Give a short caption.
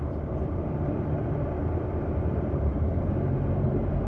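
BCI Proma minibus running along the road, heard from inside the passenger cabin: a continuous engine drone mixed with road noise, the engine note rising and falling as the bus speeds up and slows.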